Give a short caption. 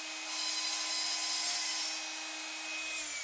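Benchtop drill press running and boring into wood with a steady motor hum.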